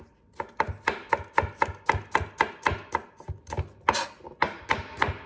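Chef's knife chopping garlic cloves on a cutting board: a steady run of sharp knocks about four a second, starting after a short pause.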